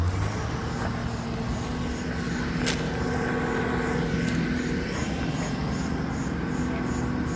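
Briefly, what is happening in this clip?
Heavy machinery engine running steadily.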